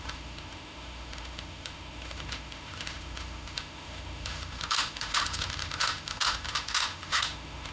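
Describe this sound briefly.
Plastic Megaminx puzzle being turned by hand.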